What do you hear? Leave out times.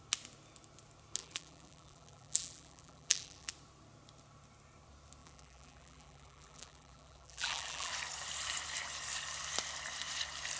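Wood campfire crackling with sharp, separate pops.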